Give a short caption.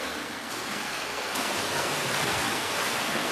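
Steady splashing of children kicking through pool water as they swim on their backs.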